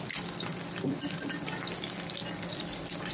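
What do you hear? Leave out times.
Eggs frying in hot oil in a metal frying pan, sizzling.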